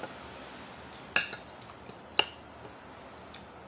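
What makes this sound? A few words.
cutlery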